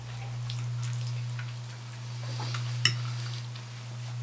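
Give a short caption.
Knife and fork clinking and scraping on a china plate as food is cut and picked up.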